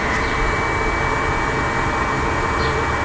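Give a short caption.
Two button clicks on a Topdon Tornado 30000 battery charger as it is switched to repair mode.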